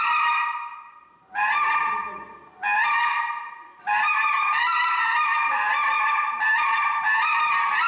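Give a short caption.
A hand-blown reed call makes goose-like honking in long, wavering tones, broken by about a dozen short pauses.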